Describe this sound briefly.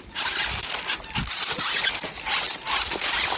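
High-pitched whine of a 1:16 scale RC rock bouncer's small electric motor and gears, starting and stopping in short bursts of throttle as the truck clambers over creek-bed rocks, with tyres scraping on stone.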